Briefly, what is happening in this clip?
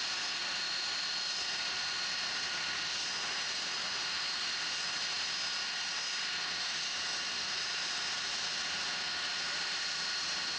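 Nimrod's four Rolls-Royce Spey turbofans running with a steady whine over a broad rush.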